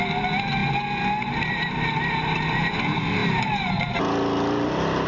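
Ultra 4 race truck's engine revving as it drives across sand, with a strong rush of wind noise. The revs fall about three and a half seconds in, and just after that the sound changes abruptly to a steadier engine note.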